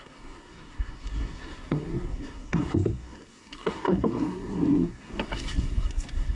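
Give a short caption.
Wooden canoe paddle pushed through shallow water and against the bottom and branches, moving a wooden canoe along: a series of irregular knocks and splashes.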